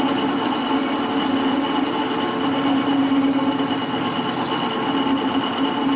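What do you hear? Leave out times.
Small belt-driven metal lathe running under load as an angled parting blade cuts a V-groove into a metal pulley: a steady machine drone with a steady high tone in it. The drive belts are slipping, and even this small cut makes the lathe want to bog down.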